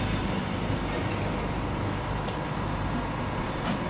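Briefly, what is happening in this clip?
Electric passenger trains rolling past: an SBB locomotive-hauled intercity and a Thurbo Stadler GTW railcar. Wheels on rail give a steady rumble.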